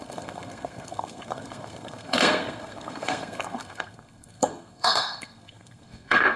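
Doenjangguk simmering in a pot, then a stainless steel ladle scooping and pouring the soup into a ceramic bowl, with about six sharp clinks of the ladle against the pot and bowl over the last four and a half seconds.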